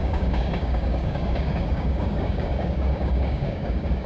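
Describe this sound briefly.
Freight cars of a long CSX manifest train rolling past close by: a steady rumble of steel wheels on the rails, with the clickety-clack of the wheelsets over the rail joints.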